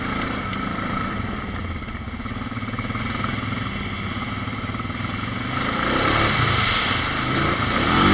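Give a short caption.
ATV engine running under load on a trail ride.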